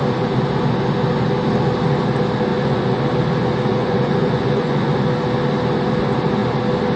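Steady mechanical hum with a constant mid-pitched tone running under a noisy background, unchanging throughout.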